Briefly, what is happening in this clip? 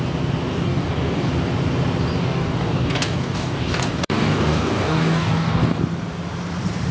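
Road traffic: a steady low rumble of passing vehicle engines, with a couple of short sharp clicks.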